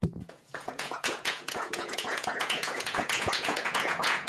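Applause from participants in an online video call: a knock at the start, then many hands clapping in a dense, irregular patter.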